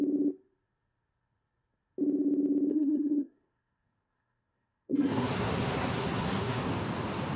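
Outgoing video-call ringing tone, a fluttering two-note ring of about a second each, heard twice. About four and a half seconds in, a third ring is cut short by the loud, steady rush of sea surf.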